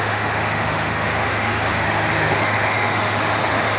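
Steady background noise: a low hum under an even hiss, holding level throughout, with no speech.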